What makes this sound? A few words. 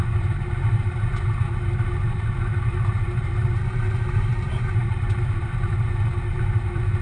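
rally car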